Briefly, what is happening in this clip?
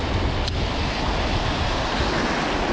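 Small waves breaking and washing over a shallow rocky shore, with wind buffeting the microphone. Two brief knocks sound late on.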